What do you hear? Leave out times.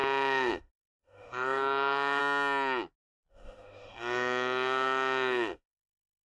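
Domestic cow mooing: one long moo already under way.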